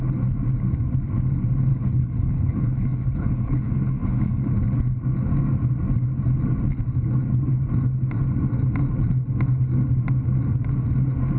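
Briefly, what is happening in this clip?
Steady low rumble of wind and tyre noise picked up by a bicycle-mounted GoPro Hero 3+ inside its waterproof housing while riding on tarmac.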